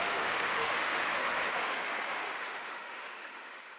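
Large audience applauding, a dense steady wash of clapping, fading away over the last second and a half.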